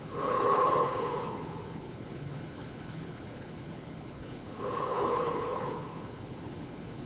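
A woman breathing hard while holding a plank: two long, heavy exhalations about four seconds apart, over faint room noise.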